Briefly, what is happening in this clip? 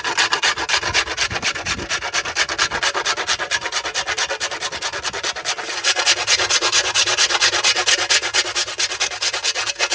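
A metal box grater being worked by hand: a firm block rubbed up and down it in rapid, even rasping strokes.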